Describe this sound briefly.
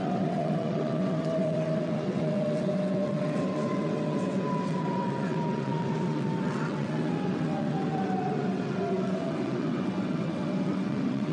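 Electric suburban train braking into a station: the traction motors whine in several tones that fall steadily in pitch as it slows, over a steady rumble of wheels on rail.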